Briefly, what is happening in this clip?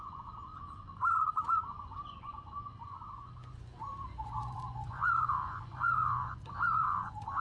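Zebra dove (perkutut) singing.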